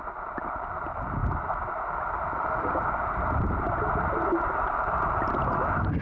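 Muffled underwater water noise heard through a submerged camera: a steady churning hiss with low rumbling thumps from legs wading and stirring up the sand. It cuts off abruptly near the end as the camera comes out of the water.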